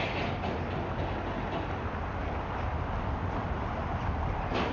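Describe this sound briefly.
Road traffic.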